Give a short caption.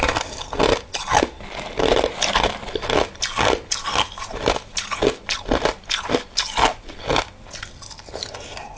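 Clear ice chunks being bitten and chewed, with rapid, dense crunching that comes in louder spells.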